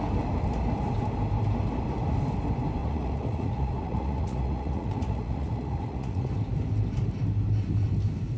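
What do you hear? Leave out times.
JNR 113 series electric train running, a steady low rumble.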